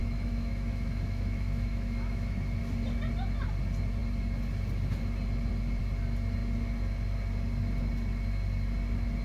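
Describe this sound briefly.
Cabin sound of an electric airport train running at speed: a steady loud rumble of the wheels on the track, with a constant low hum and a thin high whine.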